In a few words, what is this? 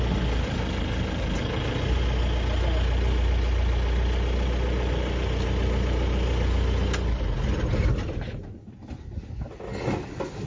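vehicle engine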